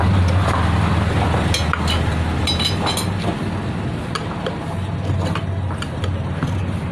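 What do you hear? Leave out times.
Steel tyre levers clinking and scraping against a motorcycle wheel rim as the rear tyre's bead is pried loose.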